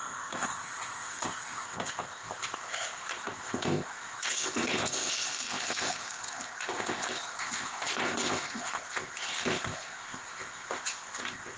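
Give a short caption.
Irregular clicks, taps and scraping as hands handle an air cooler's circuit board and its wiring.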